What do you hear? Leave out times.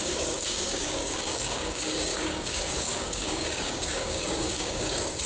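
Buffalo being milked by hand: streams of milk squirting into a steel bucket in a quick, steady rhythm, each pull a short hissing spurt.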